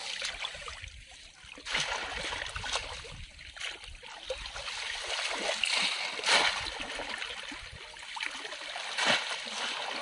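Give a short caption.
Shallow muddy water splashing and sloshing as bamboo polo fish traps are plunged into it and people wade through, with about four louder splashes among the steady sloshing.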